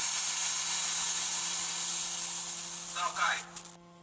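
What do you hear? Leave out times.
Closing tail of a drum and bass track.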